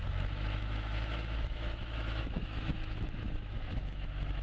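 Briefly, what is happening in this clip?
John Deere 310D backhoe's turbocharged four-cylinder diesel engine (John Deere 4039DT) running steadily at low speed.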